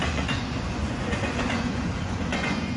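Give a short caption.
Empty intermodal freight cars of a BNSF train rolling past at speed.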